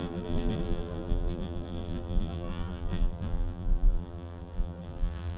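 Steady road and engine rumble of a car driving at highway speed, heard from inside the cabin.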